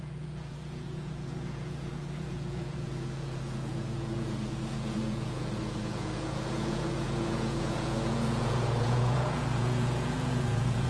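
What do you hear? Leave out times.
Scag Tiger Cat II zero-turn mower's engine and cutting deck running steadily while cutting thick grass.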